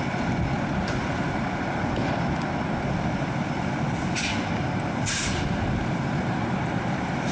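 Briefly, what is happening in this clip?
Fire apparatus diesel engines idling steadily, with several short air-brake hisses.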